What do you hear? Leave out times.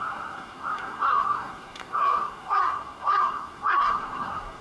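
Crows cawing.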